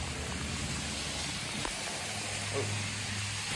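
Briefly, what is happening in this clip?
Heavy rain falling in a steady hiss, with the low hum of a running outdoor air-conditioner condenser underneath, almost drowned out by the rain.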